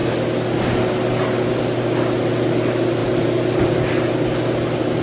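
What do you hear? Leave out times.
A steady low mechanical hum.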